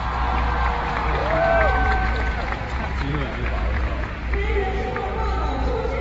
Jinan Rd., Zhongzheng Dist. - speech
Occupy Taiwan Legislature, Walking through the site in protest, Traffic Sound, People and students occupied the Legislature
Binaural recordings